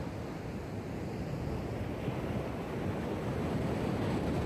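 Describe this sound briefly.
Mediterranean Sea waves breaking and washing onto the shore.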